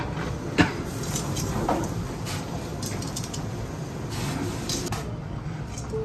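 Metal tongs working binchotan charcoal in a yakitori grill: scattered clinks and scrapes, with one sharp knock about half a second in.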